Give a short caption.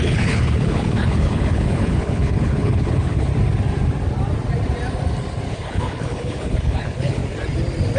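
Steady low rumble of street traffic, with motor vehicles passing.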